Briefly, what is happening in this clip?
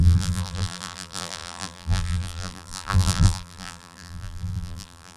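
Pigeons pecking seeds off snowy ground.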